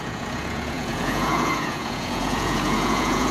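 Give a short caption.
Self-loading concrete mixer truck's Yunnei YN4102 four-cylinder diesel engine running.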